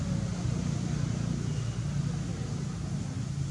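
A steady low, engine-like rumble, as of a motor running.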